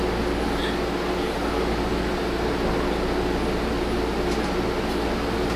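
Steady rumbling drone inside a moving Ferris wheel gondola, even in level throughout.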